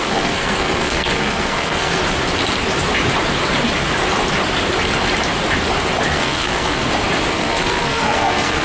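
Battered banana pieces deep-frying in hot oil in a wok: a steady sizzle with many small scattered pops.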